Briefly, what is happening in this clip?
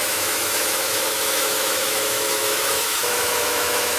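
Benchtop CNC milling machine's spindle running while a small drill bores into a tiny part, under a loud, steady hiss of air from the brass coolant nozzle.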